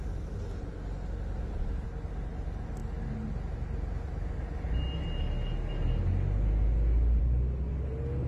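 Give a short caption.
A 1995 New Flyer D40LF diesel transit bus under way, heard from inside: the Detroit Diesel Series 50 engine running with steady road and tyre noise.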